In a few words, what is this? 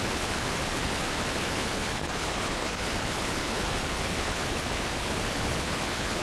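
tape static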